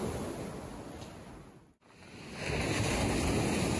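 Waves breaking and washing up a beach, with wind rumbling on the microphone. The wash swells and fades, drops out briefly about one and a half seconds in, then swells again.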